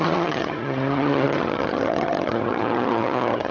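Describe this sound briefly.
A Mitsubishi Lancer Evo VII rally car's turbocharged four-cylinder engine accelerating hard.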